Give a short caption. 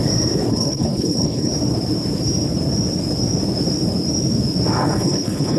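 Cricket trilling steadily in one continuous high note, faint, over a low background hiss.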